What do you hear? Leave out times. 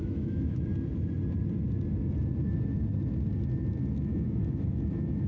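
Boeing 737-800's CFM56-7B jet engines heard from inside the cabin: a steady rumble at taxi power.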